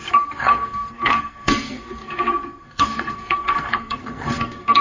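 A pry bar levering a Ferguson TE20's engine round by the flywheel ring gear in fourth gear, turning the drivetrain through to the back wheel. It gives irregular metallic clicks and knocks, with two sharper clacks a little over a second apart near the middle. This is a check that the rebuilt clutch is engaging.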